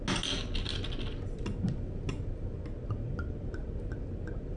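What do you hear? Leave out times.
Dishes and cutlery clinking and knocking against each other in a few short clusters.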